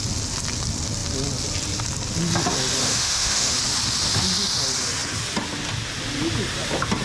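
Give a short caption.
Vegetables sizzling and frying on a hot flat-top griddle as they are stirred, with a few light taps of metal spatulas on the plate.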